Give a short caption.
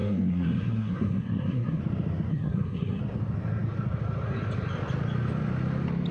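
Street traffic heard from a bicycle on a busy city road.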